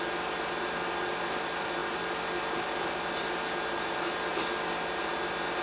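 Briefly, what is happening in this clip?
Steady hiss with a constant low hum and faint fixed tones, unchanging throughout: the background noise of an old 16mm film soundtrack being played back.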